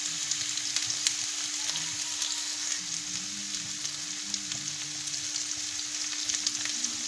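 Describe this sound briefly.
Sliced red onions frying in a little oil in a frying pan.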